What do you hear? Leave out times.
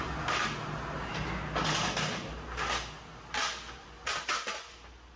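Pallet-loading work: a steady low hum.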